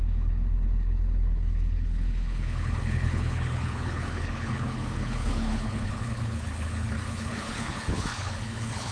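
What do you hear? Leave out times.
1983 Alfa Romeo Spider Veloce's fuel-injected 2.0-litre twin-cam four-cylinder idling steadily shortly after a cold start.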